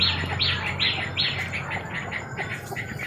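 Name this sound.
bird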